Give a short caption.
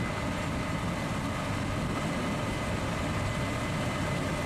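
Combine harvester running steadily at working speed: a low engine drone with a thin, steady high whine over it, without change.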